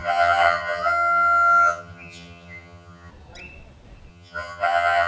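A rooster crowing twice: each crow opens with a broken, wavering phrase and ends in a long held note, the second starting near the end. A couple of faint short chirps fall in the gap between them.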